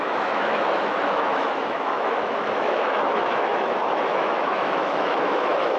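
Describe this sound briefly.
Jet engine noise of a Boeing 737 airliner on final approach and landing.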